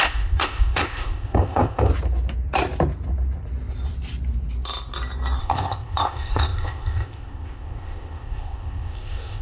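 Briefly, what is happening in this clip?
Metal clinks and knocks of hand tools, bolts and covers on a two-stroke KTM engine's crankcase as it is taken apart.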